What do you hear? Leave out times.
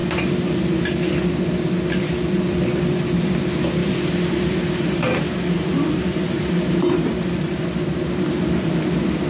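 Prawns and asparagus lettuce stem stir-frying in a wok: a steady sizzle over a low hum, with the metal spatula scraping and knocking sharply against the wok a few times.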